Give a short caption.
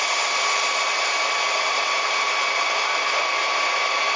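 A steady mechanical whine over a hiss, like a motor running at constant speed. It starts abruptly.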